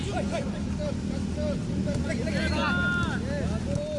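Short shouted calls from several players across a football training pitch, over a steady low motor hum. A single sharp thump comes near the end.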